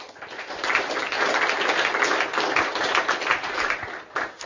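Audience applause that builds up quickly and then tapers off near the end.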